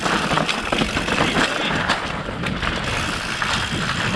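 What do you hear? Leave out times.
Mountain bike ridden over a rough dirt trail: a steady rumble of tyres on the ground with many quick rattles and clicks from the bike.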